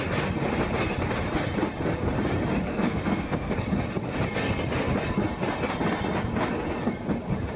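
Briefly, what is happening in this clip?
Interregio passenger train's wheels running on the track, heard from the coach, with sharp clicks over rail joints and points as it rolls into the station.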